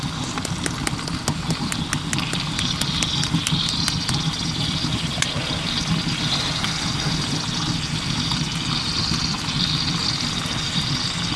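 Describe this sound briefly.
Bacon and mushrooms frying in a cast-iron pan on a wood stove.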